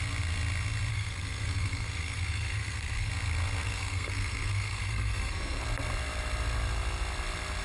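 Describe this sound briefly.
Electric paramotor's motor and propeller running steadily in flight, with heavy wind buffeting on the camera microphone.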